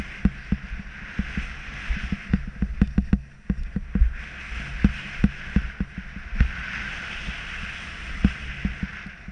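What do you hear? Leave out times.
Snowboard riding down a choppy, tracked-out slope: the board's edges hiss and scrape over the snow in swells that rise and fall with each turn. Frequent low knocks and rumble come from the board bumping over the chop and from wind on the camera's microphone.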